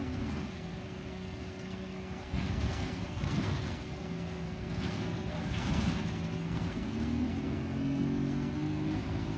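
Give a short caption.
Alexander Dennis Enviro200 bus heard from inside: its Euro 5 diesel engine, driven through an Allison automatic gearbox, rises and falls in pitch as the bus accelerates and shifts.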